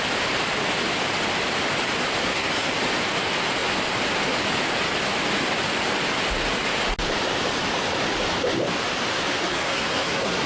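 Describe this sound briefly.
Steady rush of running water, like a small waterfall spilling down a rock face.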